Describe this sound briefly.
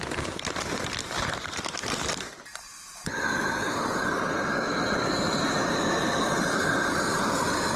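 Handheld gas torch lighting lump charcoal.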